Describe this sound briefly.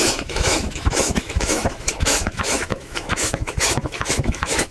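Close-up eating sounds.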